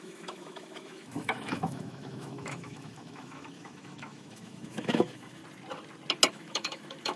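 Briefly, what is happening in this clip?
Irregular clicks, taps and scrapes of hand work with small tools, in scattered bursts.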